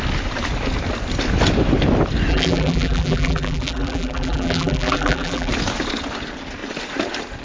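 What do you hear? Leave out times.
Wind buffeting the microphone of a mountain-bike rider's camera, with scattered clicks and knocks from the bike rattling over rocky dirt singletrack.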